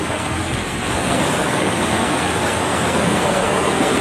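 Sea surf washing over a rocky shore: a steady rush of water that grows a little louder about a second in.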